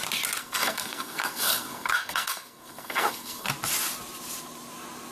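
A Samsung Galaxy Note 3 being closed up by hand: a quick series of sharp plastic clicks and snaps as its back cover is pressed into place over the battery, the loudest a couple of seconds in, stopping about four and a half seconds in.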